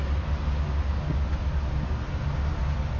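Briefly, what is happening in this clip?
A steady low engine rumble that holds at one pitch, with no revving.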